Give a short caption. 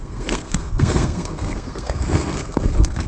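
Water sloshing and splashing against a kayak hull, with wind on the microphone and irregular knocks and rustles from gear and the insulated fish bag being handled on deck.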